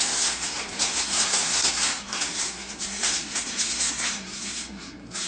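Aluminium foil crinkling and rustling as it is peeled off a roasting pan and crumpled in the hand, in a rapid run of crackles with a louder crackle near the end.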